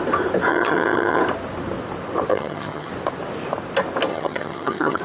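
A ratchet wrench being worked slowly on the car's rear brake hardware, giving a few separate light clicks, after a short breathy noise about a second in.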